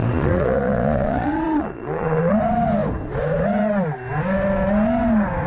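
FPV quadcopter's brushless motors and propellers whining, the pitch swooping up and down with throttle changes and dipping low about one and a half seconds in and again about three and a half seconds in. A low rumble runs under it, typical of wind on the onboard camera's microphone.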